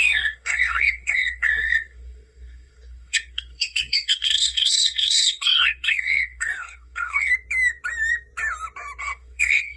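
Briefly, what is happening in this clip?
Lutino cockatiel singing.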